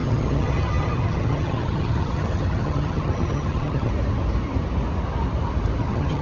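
Steady city road traffic: a continuous rumble of passing cars and heavier vehicles.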